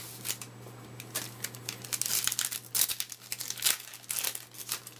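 Baseball card pack wrapper crinkling and tearing as it is ripped open, a quick run of sharp crackles that is busiest in the middle.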